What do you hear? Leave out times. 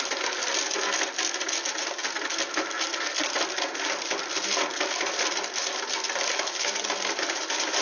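Blendtec blender running its preset smoothie cycle on a 16-foot tape measure: the motor runs loud with a dense grinding clatter of tape-measure pieces in the jar.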